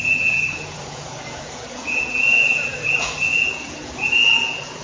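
A whistle blown in about five short blasts of one steady high pitch, each under a second, over the low steady rumble of LHB passenger coaches rolling past along the platform.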